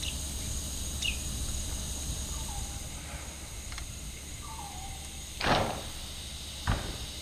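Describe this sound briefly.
Evening insects trilling steadily, with a few short bird chirps and calls.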